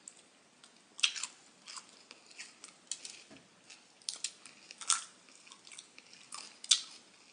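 Crunchy bites and chewing into a piece of ice cream made to look like fried chicken, its coating crunching. There are scattered sharp crunches, the loudest about a second in and again around five and seven seconds in.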